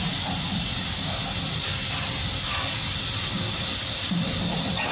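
Steady machine hiss with a constant high whine from a powered-up packaging machine, with a few soft knocks as a slotted metal star wheel is fitted onto it by hand. A louder burst of noise comes near the end.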